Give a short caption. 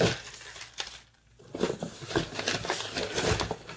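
Paper and cardboard packaging being handled and opened: irregular crinkling, rustling and tearing of a shipping box and paper seed envelopes, with a few brief pauses.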